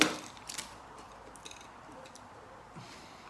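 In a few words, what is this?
plastic bag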